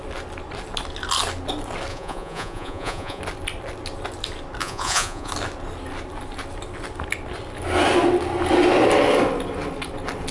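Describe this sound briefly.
Mouth noise from eating panipuri: crisp hollow puris filled with spicy water crunch as they are bitten, about six sharp separate crunches with quiet chewing between.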